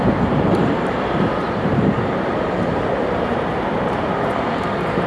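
Steady, even jet noise from the GE90 engines of a Boeing 777-200LR rolling out on the runway after landing.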